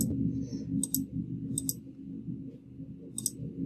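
Computer mouse clicking: several short, sharp clicks, some in quick pairs, spaced irregularly, over a low steady background hum.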